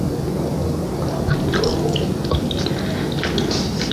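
Close-miked mouth sounds of drinking and eating: swallows of juice, then chewing with many small wet clicks and smacks, and two sharper clicks near the middle.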